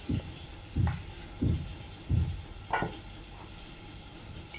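Metal spoon scraping and tapping in a frying pan while scooping sticky, saucy barbecue chicken pieces into a bowl. There is a series of soft scrapes about every half second, a couple of them with a sharper clink, then it goes quieter near the end.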